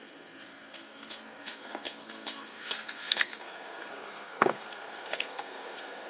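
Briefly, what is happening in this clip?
A steady high-pitched chorus of summer insects singing. A few sharp clicks come over it.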